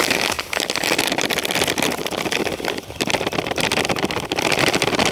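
Dry ground-expander groundbait pouring from a plastic bag into a plastic bowl: a steady grainy hiss of many fine crackles, with the bag crinkling.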